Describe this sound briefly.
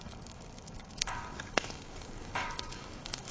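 Wood fire crackling in a steel smokeless fire pit.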